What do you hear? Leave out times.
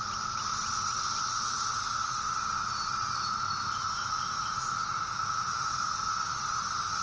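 A dense chorus of periodical cicadas: a steady, unbroken high-pitched drone that holds at one level throughout.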